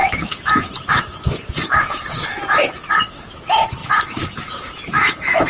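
A dog whimpering and yipping in a series of short high cries, coming faster near the end.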